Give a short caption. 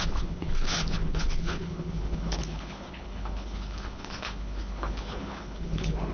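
A woman biting into and chewing a burger close to the microphone.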